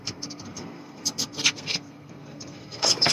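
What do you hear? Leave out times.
Scattered light clicks, scrapes and small metallic clinks of bolts and parts being handled while a water pump housing is fitted to an engine block, with a faint steady hum underneath.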